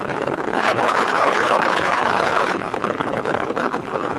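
Steady rushing of wind and engine noise in the open cockpit of a de Havilland Tiger Moth biplane in flight, with wind buffeting the helmet-mounted microphone. It swells for a couple of seconds about a second in, then eases a little.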